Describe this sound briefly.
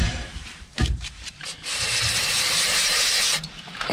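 Metal clinks and knocks.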